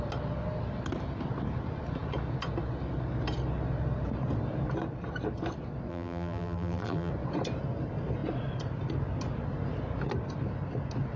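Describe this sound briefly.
Scattered clicks and light metallic knocks of hands and tools working a clutch master cylinder loose from its mounting at the clutch pedal, over a steady low hum.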